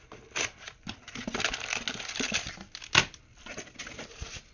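Small white cardboard trading-card boxes being handled and opened by hand: rustling and crinkling of cardboard and wrapping, with light knocks and a sharper snap about three seconds in.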